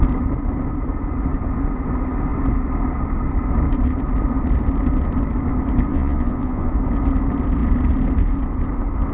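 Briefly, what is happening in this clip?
Steady wind rush buffeting a bicycle-mounted camera's microphone, with road-bike tyres humming on asphalt at speed on a downhill run.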